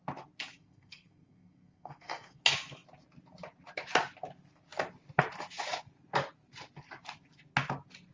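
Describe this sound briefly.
Hockey card pack packaging being torn open and handled: irregular crinkles, rustles and small snaps of wrapper and cardboard, some of them sharp.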